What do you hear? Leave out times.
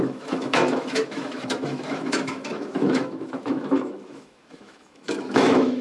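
Steel hand truck clattering and scraping as a heavy billet aluminum block is slid off its nose plate onto a steel diamond-plate floor scale.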